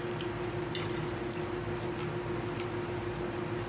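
A person chewing food with soft, wet mouth sounds, with a few light clicks and one sharper click near the end, over a steady low hum.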